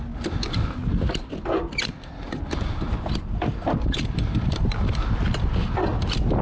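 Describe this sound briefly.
Footsteps on concrete with many sharp clicks and rattles, over a steady low rumble of wind on the microphone.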